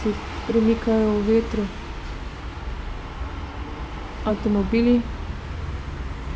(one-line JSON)
{"title": "writing reading window, Karl Liebknecht Straße, Berlin, Germany - part 12", "date": "2013-05-26 09:36:00", "latitude": "52.52", "longitude": "13.41", "altitude": "47", "timezone": "Europe/Berlin"}